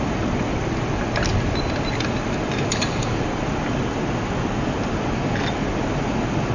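A few light, sharp metallic clicks at a metal lathe, the loudest a pair about three seconds in, over a steady workshop hum.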